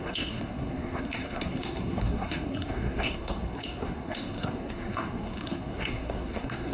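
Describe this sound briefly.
Close-miked eating sounds of hilsa biryani eaten by hand: chewing and many short wet mouth clicks and smacks, with fingers mixing the rice on a steel plate.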